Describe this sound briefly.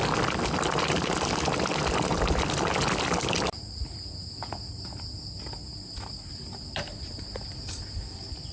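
A large pot of pork rib soup boiling hard, with bubbling and liquid sloshing as it is ladled into a ceramic bowl.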